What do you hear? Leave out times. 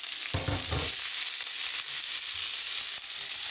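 Sliced bell peppers and onions sizzling in hot olive oil in a cast-iron skillet as they are stirred with a wooden spatula. The sizzle is a steady hiss.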